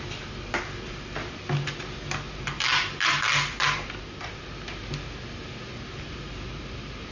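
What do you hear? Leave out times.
Kitchen containers being handled and set down on a wooden counter.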